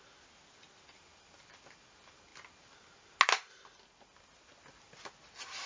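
A plastic DVD case and disc being handled: one sharp click about three seconds in, then a short scraping rustle near the end.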